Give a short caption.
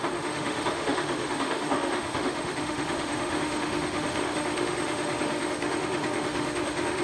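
Universal washing-machine motor belt-driving a tumble-dryer drum at high speed.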